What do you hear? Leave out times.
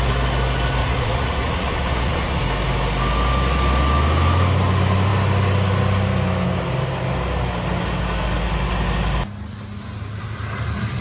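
CAT 938G wheel loader's diesel engine running under load while it drives a front-mounted two-stage snowblower, with a steady rush of blower noise over the engine.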